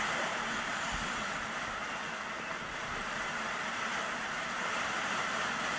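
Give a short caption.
Steady rushing hiss of skis running fast over groomed, packed snow, mixed with wind rushing past the camera microphone.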